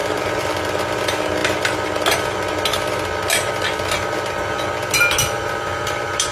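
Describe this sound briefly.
Electric mixer motor running steadily, beating batter, with scattered sharp clicks and knocks.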